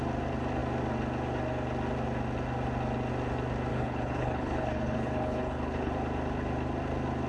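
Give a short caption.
ATV engine running steadily as the quad is ridden along a rough gravel trail.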